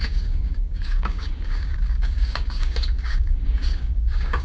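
Pages of a small photo book being turned by hand: soft paper rustles and light ticks at irregular intervals, over a low steady hum.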